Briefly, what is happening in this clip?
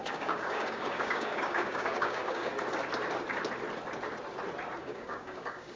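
Audience applause: many hands clapping at once.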